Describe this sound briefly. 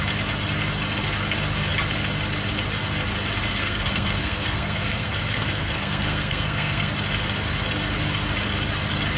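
Motorised drive units turning hand coffee grinders at 144 RPM, grinding 20 g of medium-roast beans: a steady motor hum with a gritty crackle of beans being crushed in the burrs.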